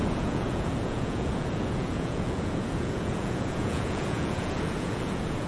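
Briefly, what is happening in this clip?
Steady wash of ocean surf.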